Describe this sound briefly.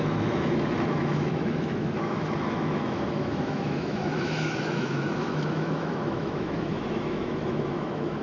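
Lorry engine running and road noise heard from inside the cab while driving slowly in traffic, a steady low hum under a constant rumble.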